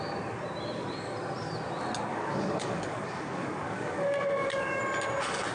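A brambling rummaging in dry fallen leaves: a few sharp, dry clicks and rustles, with more of them from about four seconds in, over a steady background hum. About four seconds in, a steady pitched tone from something unseen sounds for about a second.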